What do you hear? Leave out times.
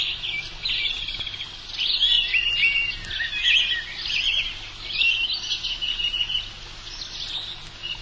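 A chorus of several songbirds chirping and singing at once, with many short overlapping chirps and quick trills all the way through.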